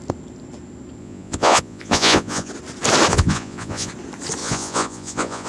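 Phone being handled with fabric rubbing against the microphone: a few sharp scrapes and rustles, then a longer stretch of softer rustling near the end.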